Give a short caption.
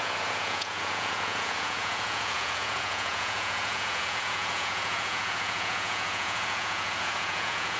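KTM 790 Duke's 799 cc parallel-twin engine idling steadily in neutral, just after being started.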